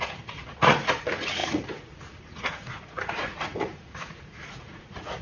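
Pages of a large pad of thick scrapbook paper being turned and handled: a few soft paper rustles and flaps, the loudest about a second in.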